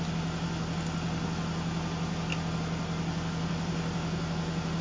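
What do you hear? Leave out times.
Steady low mechanical hum of a running machine such as a fan, unchanged throughout.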